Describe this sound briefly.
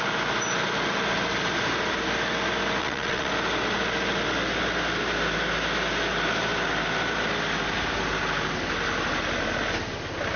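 A motor vehicle's engine running steadily, with road noise, while travelling.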